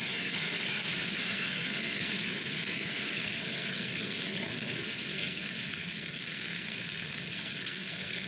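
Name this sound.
frying pan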